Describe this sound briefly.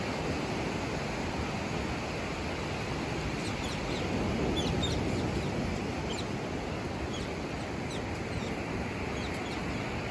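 Beach ambience: a steady rush of wind on the microphone and surf on the sand.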